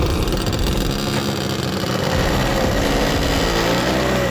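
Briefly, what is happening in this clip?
Rented motorbike engines running, with people's voices mixed in.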